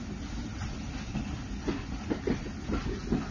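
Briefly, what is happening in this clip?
Passenger coaches of a train rolling past close by: a steady rumble of wheels on rails.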